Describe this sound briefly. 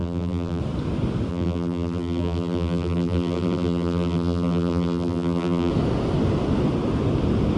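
Ocean surf breaking and washing up a sandy beach, a steady rush of water that swells louder as bigger waves come in.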